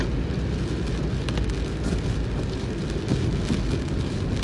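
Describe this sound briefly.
Heavy typhoon rain and wet-road noise heard from inside a moving car: a steady low rumble of tyres on the soaked road, with scattered taps of rain on the car.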